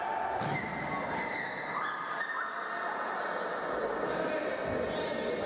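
Indoor football match in a sports hall: players shouting to each other, echoing off the walls, with the thud of the ball being kicked about half a second in and again near the end.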